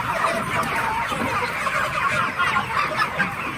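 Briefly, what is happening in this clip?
A large flock of 40-day-old chickens calling all at once, a steady chorus of many short overlapping calls, as the birds crowd around the feeders to eat.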